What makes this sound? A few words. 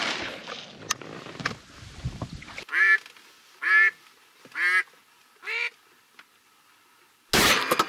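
shotgun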